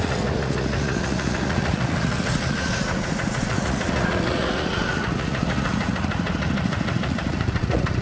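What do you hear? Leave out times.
Single-cylinder Yanmar diesel engine of a Quick G1000 walking hand tractor running steadily under load while it plows a flooded rice paddy.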